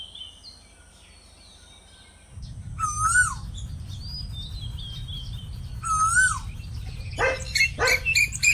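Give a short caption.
Birds chirping and calling over a steady, faint high-pitched whine.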